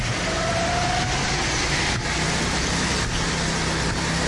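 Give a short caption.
Go-kart engine running steadily at speed, heard up close from the kart itself as a loud, continuous drone.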